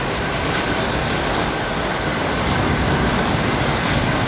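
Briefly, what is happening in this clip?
Heavy rain pouring steadily, a continuous dense hiss.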